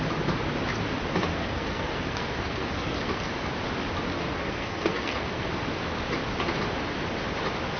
貨櫃屋辦公室, 埔里鎮桃米里 - Dogs barking
Dogs barking, raindrop
Zoom H2n MS+XY
Nantou County, Puli Township, 桃米巷55-5號, March 2016